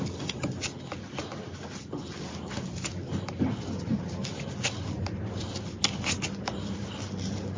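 Small pointed carving tool scratching and gouging into the painted wooden Mokulito plate: a run of short scrapes and clicks over a steady low hum. The sound cuts off just before the end.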